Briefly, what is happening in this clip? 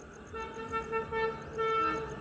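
Diesel locomotive's multi-tone air horn.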